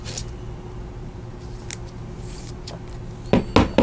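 Trading cards being handled on a table: three sharp clacks close together about three and a half seconds in, over a faint steady hum.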